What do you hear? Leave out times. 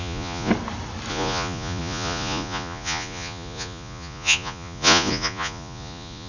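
Metal parts clinking and knocking against a Harley-Davidson four-speed transmission case as a shaft is worked down into its bore.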